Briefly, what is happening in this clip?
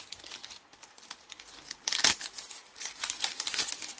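Foil Pokémon TCG booster pack wrapper crinkling and crackling as it is handled and torn open.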